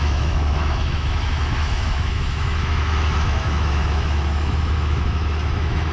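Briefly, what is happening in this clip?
Diesel engine of a John Deere tractor running steadily as it pulls a trailer along a dirt site track, with a deep constant drone.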